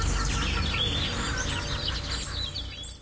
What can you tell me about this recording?
amb - outdoor rooster cows flies hits
birds, field-recording